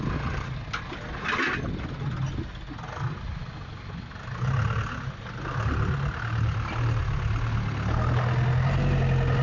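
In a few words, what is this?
diesel engine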